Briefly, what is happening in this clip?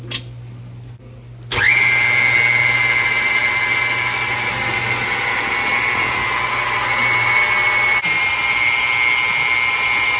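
KitchenAid Artisan stand mixer running with its flat beater in a bowl of flour and dough.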